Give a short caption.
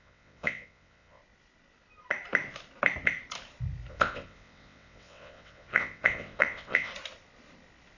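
Typing on an Oric-1 home computer's keyboard: short runs of sharp key clicks, a few quick keystrokes at a time with pauses between.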